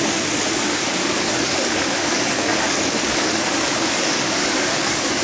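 Small waterfall pouring into a shallow rocky pool: a steady, unbroken rush of water.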